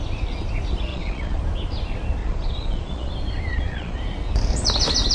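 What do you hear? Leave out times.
Woodland birds chirping and singing over a low steady rumble.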